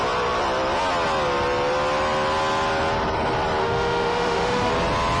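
Radio-controlled car's motor running, heard close from the car's onboard camera: a steady whine whose pitch dips about a second in and then holds, over a rough low rumble.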